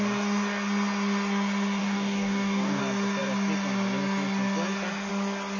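Corded electric sander running steadily with 150-grit sandpaper against a car wheel rim, sanding out its scratches: a steady motor hum over an even hiss of abrasion.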